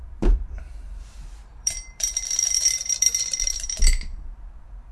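An eight-sided die shaken in a clear cup: a rapid, ringing rattle for about two seconds, ending in a thump as the cup comes down. A single knock comes earlier, near the start.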